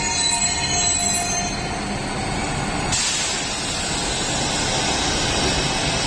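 Bangalore Namma Metro Green Line train running at the platform: a constant rumble with a whining tone that fades within the first couple of seconds, then a hiss that starts abruptly about three seconds in.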